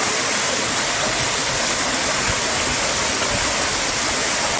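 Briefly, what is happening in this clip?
Shallow stream running over and between large boulders: a steady rush of water.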